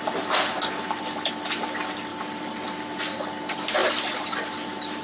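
Koi splashing at the pond surface as they crowd in to feed, with sharp splashes about half a second in and again about four seconds in, over a steady low hum.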